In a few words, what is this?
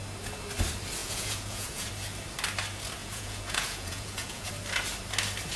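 frying onions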